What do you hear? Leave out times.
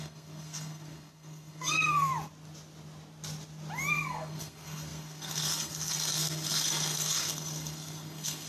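Young kittens mewing.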